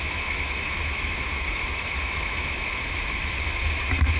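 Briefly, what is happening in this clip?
Waterfall cascading over rock slabs: a steady rush of falling and splashing water. A few short low thumps break in now and then.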